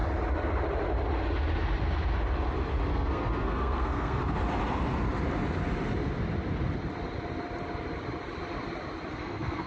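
Jet engines of an Emirates Boeing 777 on the runway: a loud, low rumble that fades steadily as the airliner moves away.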